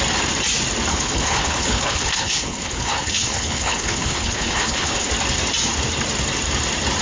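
Vintage flywheel stationary engine running slowly with a steady low chugging. A few sharp cracks come at uneven intervals.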